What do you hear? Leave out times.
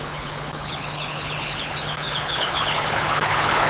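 Small birds chirping over the rushing of a shallow river.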